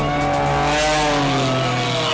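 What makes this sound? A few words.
propeller plane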